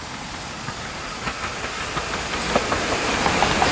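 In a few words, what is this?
steam train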